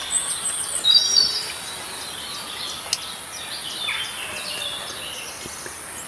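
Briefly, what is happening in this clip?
Rainforest birdsong.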